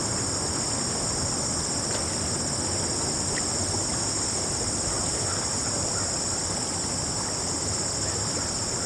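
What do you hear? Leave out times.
Steady, high-pitched chorus of late-summer insects over the faint rush of a gently flowing river.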